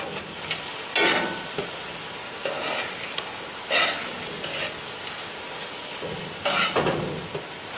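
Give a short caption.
Food sizzling as it fries in oil in a large cast iron skillet, with sharp clicks and scrapes of a metal utensil turning the pieces against the iron.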